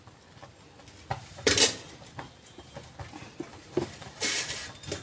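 A silicone brush greasing a steel plate with oil: a few light knocks and short brushing scrapes on the metal, the sharpest clack about one and a half seconds in.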